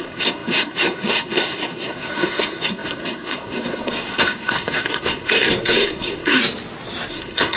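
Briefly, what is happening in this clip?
Bicycle bottom bracket facing tool turned by hand, its cutter scraping paint and metal off the face of the frame's bottom bracket shell in a series of short rasping strokes. It is facing the shell flat so the bearings seat squarely and stop creaking.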